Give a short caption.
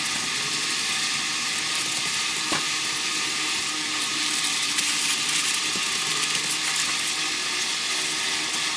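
A steady, even hiss with faint rubbing while a rag is wiped over a metal engine bedplate.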